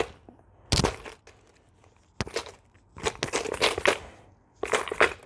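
Coin bank shaken hard by hand in several bursts, the coins inside rattling, with one longer stretch of shaking in the middle.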